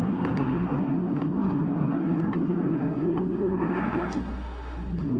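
Old phonograph record spinning: a steady low droning hum with scattered clicks of surface crackle, dipping slightly about four seconds in.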